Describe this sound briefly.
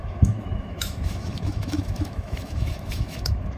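Wire whisk working thick moong-and-urad dal batter in a stainless steel bowl, scraping with irregular sharp clicks of the wires against the metal.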